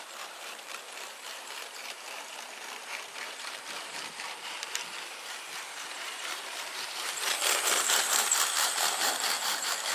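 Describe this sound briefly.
Model trains running on an outdoor garden railway: wheels rumbling and clicking along the track.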